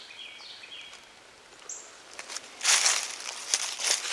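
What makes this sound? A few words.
footsteps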